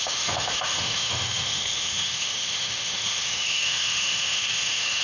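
Chopped onions and crushed ginger sizzling in hot oil in an aluminium wok, a steady frying hiss.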